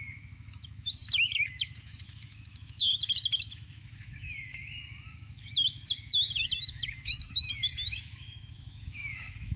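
Wild birds singing: repeated bursts of varied chirps and swooping whistled notes, with a quick run of rapid ticks about two seconds in. Under them run a steady high insect drone and a low rumble.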